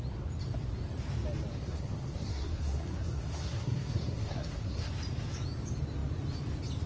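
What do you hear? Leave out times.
Outdoor ambience.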